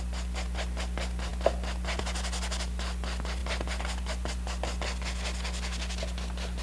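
Paintbrush scratching oil paint onto a canvas in fast, short, repeated strokes, several a second, over a steady low electrical hum.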